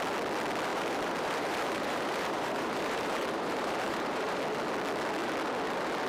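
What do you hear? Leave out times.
Racing motorcycle engine running hard at high revs, heard from an onboard camera mounted on the bike, under heavy wind rush on the microphone. It is loud and steady, with no let-up.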